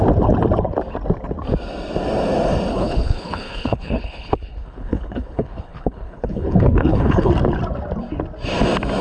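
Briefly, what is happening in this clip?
Scuba diver breathing through an open-circuit regulator underwater: several slow breaths, each a hissing inhale through the regulator and a gush of exhaled bubbles.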